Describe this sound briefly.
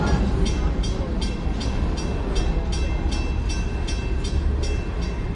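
Freight train rolling slowly past on street-level track, its cars rumbling and clattering.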